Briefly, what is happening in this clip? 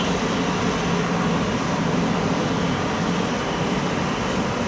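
Steady low rumble and hiss of background noise.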